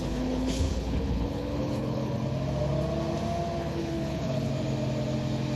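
Heuliez GX127 city bus's diesel engine heard from inside the bus as it moves off slowly, a steady engine note that rises and falls gently with the throttle.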